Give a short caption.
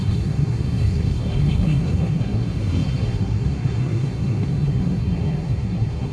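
Steady low rumble of a motor vehicle engine running.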